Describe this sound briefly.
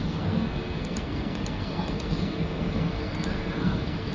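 Computer mouse buttons clicking while dialogs are worked on screen: about a dozen sharp clicks, several in quick pairs, over a steady low background hum.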